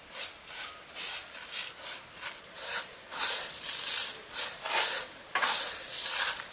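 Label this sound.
rice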